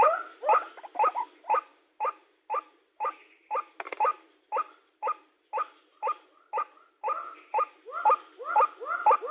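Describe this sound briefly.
White-breasted waterhen calls.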